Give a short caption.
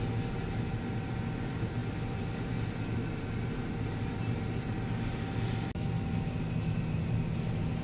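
Combine harvester running steadily while cutting soybeans, heard from inside the cab: a constant low drone with a couple of steady humming tones above it.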